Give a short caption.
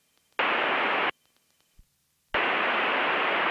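Aviation VHF radio heard through the cockpit audio feed. Several short clicks of transmissions being keyed come first.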